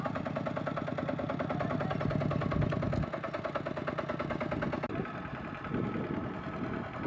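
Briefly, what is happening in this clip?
Single-cylinder diesel engine of a two-wheel walking tractor running steadily as it pulls a trailer loaded with rice sacks.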